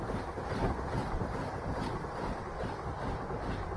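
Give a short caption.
Strizh Talgo 250 express, hauled by an EP20 electric locomotive, passing at speed close to the track. It is loudest as the locomotive's wheels go by.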